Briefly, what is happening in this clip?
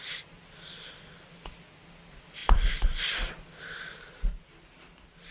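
Handling noise from a smartphone being poked and bumped by a hand.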